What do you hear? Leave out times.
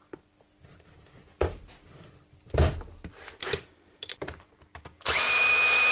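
Steel parts of a Bosch GSH 11 E demolition hammer's front end clinking, knocking and scraping as it is taken apart by hand.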